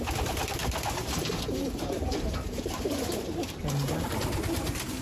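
A loft full of racing pigeons cooing together, many overlapping low coos at once, with scattered light clicks.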